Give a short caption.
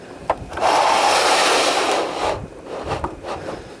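Sheet-metal hip cap being pushed up a metal roof's hip over the hidden Z flashings.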